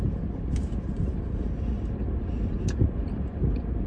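Steady low rumble inside a parked car, with a few small clicks and crinkles from chewing and burrito wrapper paper, the clearest about a second in and again near the end.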